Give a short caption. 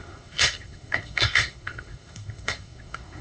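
Small hard-plastic clicks and taps from the casing of a caravan motor mover remote control being handled and pressed together.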